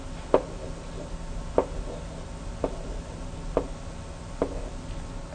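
Stylus tip tapping down on a pen tablet while handwriting digits, six light clicks spaced irregularly about half a second to a second apart, over a steady low room hum.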